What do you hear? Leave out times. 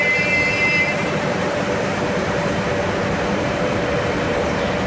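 Multi-axis CNC wood router with a tilting spindle head, running steadily with a spindle hum over a noisy background.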